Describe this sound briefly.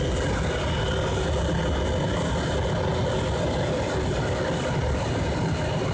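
PE plastic recycling extruder machine running steadily: a continuous heavy mechanical drone from its motor and drive, with a faint steady whine above it.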